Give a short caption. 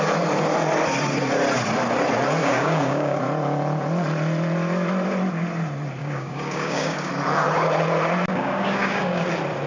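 Rally car engines driven hard on a tarmac stage, one car after another. The engine note rises and falls over and over through gear changes and lifts for corners.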